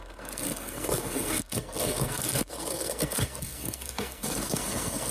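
Cardboard parcel being opened: a craft knife slitting packing tape, then the tape and box flaps ripped open with a series of sharp snaps and tearing sounds. Foam packing peanuts rustle near the end.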